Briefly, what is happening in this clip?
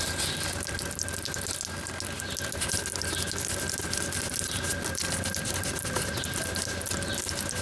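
Water running from a tap over an item being rubbed and squeezed in rubber-gloved hands.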